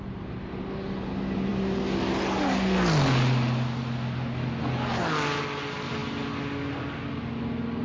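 Two GT race cars passing at speed. The engine notes grow louder on the approach. The first car goes by about three seconds in with a sharp drop in pitch and is the loudest moment, and the second passes a couple of seconds later with the same drop.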